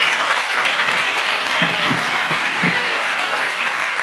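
Audience in a large auditorium applauding, a dense, steady clapping.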